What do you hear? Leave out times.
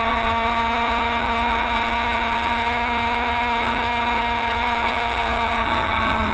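Racing kart engine running hard at high revs, a loud steady pitched note heard onboard.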